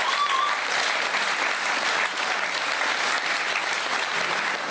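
Studio audience applauding steadily, a crowd of hands clapping together.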